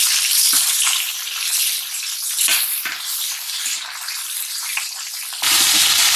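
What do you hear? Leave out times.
Pieces of snakehead fish frying in hot oil in an iron wok, sizzling, with a metal spatula scraping and tapping as it stirs.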